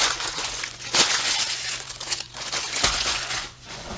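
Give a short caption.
Foil trading-card pack wrappers crumpled and gathered up by hand.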